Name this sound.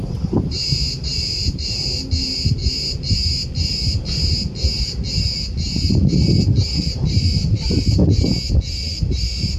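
insects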